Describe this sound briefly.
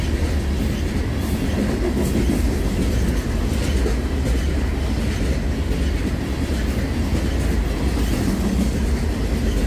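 Loaded covered hopper cars of a sand train rolling past: a steady rumble of steel wheels on rail, with repeated clickety-clack as the wheels cross rail joints.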